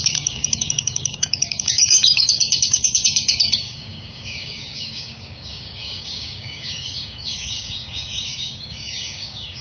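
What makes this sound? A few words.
lovebird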